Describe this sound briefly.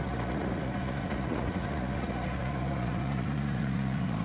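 Motor vehicle engine running steadily with a constant low hum while driving down a road, along with road and wind noise.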